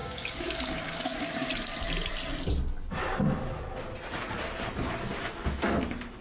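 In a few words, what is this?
water tap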